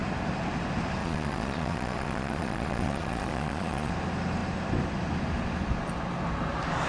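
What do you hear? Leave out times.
A truck driving along a highway, heard from inside the cab.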